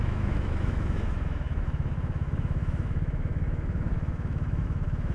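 Motorcycle engine running steadily as the bike cruises along the road, a low, even drone.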